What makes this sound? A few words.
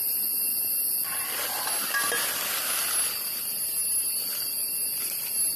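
insects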